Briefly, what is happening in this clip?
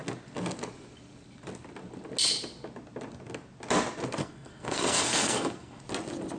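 Clear rigid plastic packaging being handled and shifted, giving irregular crinkles, clicks and knocks.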